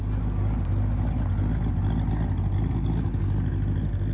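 Classic Ford F-100 pickup's engine running as the truck drives slowly past and away, a steady low engine note with no clear revving.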